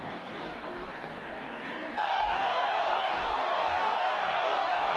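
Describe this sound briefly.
Crowd noise from a packed football stadium: a steady hubbub of many voices.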